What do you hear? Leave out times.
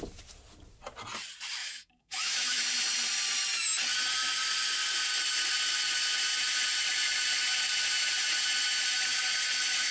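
A few knocks and handling sounds of a steel tube in a vise.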